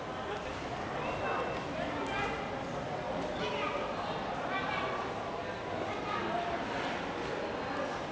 Hoog-Catharijne CS en Leidseveer, Utrecht, Niederlande - entrance "hello city" 2
some minutes later... slightly different position